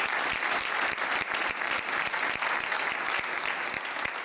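Audience applauding: dense, steady clapping from a seated crowd that gradually thins and softens near the end.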